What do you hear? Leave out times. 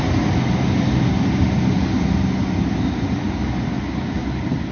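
Irish Rail 22000 Class diesel railcar pulling away, its underfloor diesel engines droning low and steady over wheel and rail noise. The sound fades gradually as the train moves off.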